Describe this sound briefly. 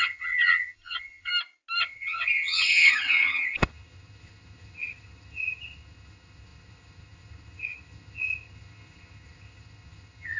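Birds chirping.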